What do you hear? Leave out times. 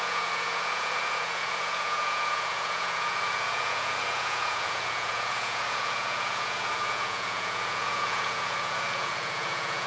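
1996 Honda Pacific Coast's liquid-cooled V-twin idling steadily, its even running unchanged throughout.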